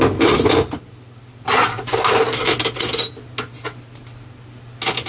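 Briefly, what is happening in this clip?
Steel box tubing, bolts and washers clinking and knocking against each other and the workbench as the parts are handled and fitted together, in three short bursts of clatter.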